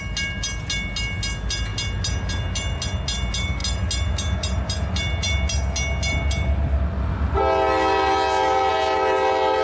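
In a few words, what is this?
train horn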